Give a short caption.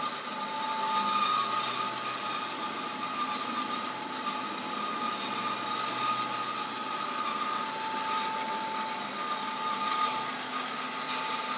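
Bomar Individual 510.330 GA horizontal metal-cutting bandsaw running in automatic cycle, its band blade cutting through round metal bar. A steady machine whine runs over the hiss of the cut.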